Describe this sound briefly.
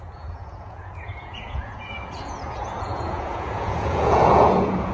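Small birds chirping in the trees over a low background rumble.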